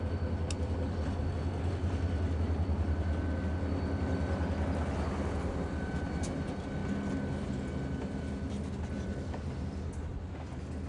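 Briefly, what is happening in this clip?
GMD SD40 diesel-electric locomotive.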